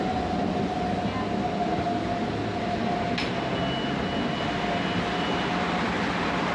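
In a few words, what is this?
train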